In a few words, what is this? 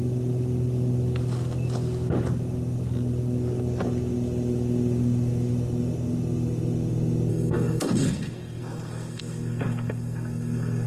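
rifle shot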